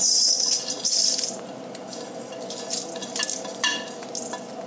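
Dry whole spices (coriander seeds, peppercorns, cumin, cloves, cardamom) poured into a dry iron kadai: a dense pattering rattle for about the first second and a half, then a few scattered clicks as more pieces drop in.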